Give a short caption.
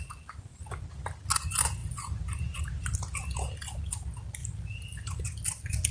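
Raccoons chewing and crunching dry food: a faint, dense run of small crunches and clicks.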